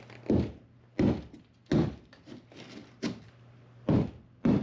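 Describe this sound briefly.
Pry bar striking a water-damaged basement wall to break out a scored section, a long series of dull knocks.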